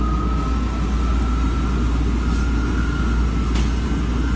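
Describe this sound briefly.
Primus washing machine spinning up: a motor whine that rises slowly and steadily in pitch over a steady low rumble from the drum.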